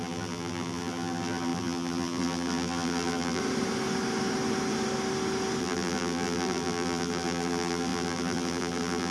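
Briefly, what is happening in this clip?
Cattle-feed mill machinery running steadily: a 40 HP pulverizer grinder and its conveyors give a constant mechanical hum with a few steady tones. It grows louder.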